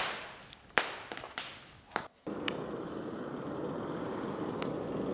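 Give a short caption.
Kindling crackling and popping sharply as it catches in a coal forge.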